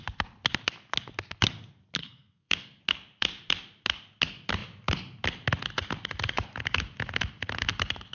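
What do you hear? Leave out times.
Two dancers' tap shoes striking a stage floor in fast, dense rhythms of sharp metal taps.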